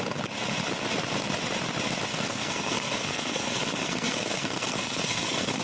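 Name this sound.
firework fountain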